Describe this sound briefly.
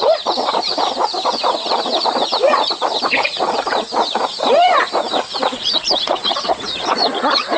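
A flock of chickens clucking continuously, many short overlapping calls.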